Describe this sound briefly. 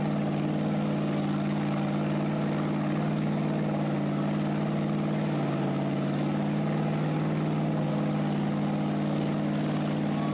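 Mud-bog truck's engine held at high revs while its big mud tires spin and fling mud in deep mud.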